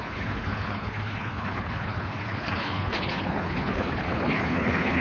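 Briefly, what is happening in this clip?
Steady roar of heavy road traffic passing: tyre and engine noise of cars and buses.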